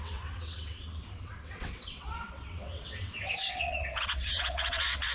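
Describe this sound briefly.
Birds calling around a nest.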